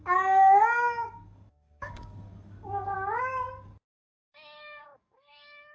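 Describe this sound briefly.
Domestic cat meowing over and over, about fifteen separate meows with silent gaps between them.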